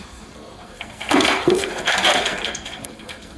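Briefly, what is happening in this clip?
Stainless steel dog bowls clanking and rattling in a raised wooden feeder as a puppy shoves its head and paws into them, with ice cubes knocking about in the water. The clanks come irregularly.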